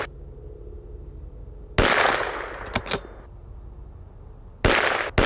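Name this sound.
rifle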